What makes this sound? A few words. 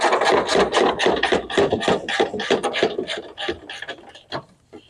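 ratchet wrench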